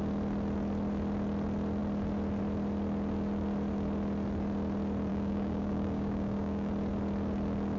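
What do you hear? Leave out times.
Triumph Scrambler 1200 XC's 1200 cc parallel-twin engine running steadily under load at motorway cruising speed.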